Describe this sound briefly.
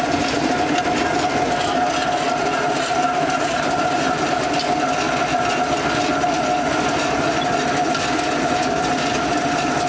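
Vertical-die centrifugal pellet mill running steadily while pressing bamboo sawdust into pellets: a constant mechanical drone with a steady whine over a dense rattling clatter.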